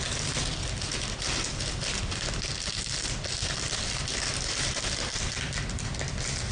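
Thin plastic packaging crinkling as hands handle in-ear headphones sealed in a clear plastic sleeve, a stream of small irregular crackles.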